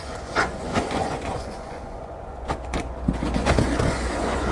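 Hands pressing and smoothing a sheet of card onto a silicone-coated polystyrene wall, giving a handful of short scrapes and creaks of the card, several close together in the second half.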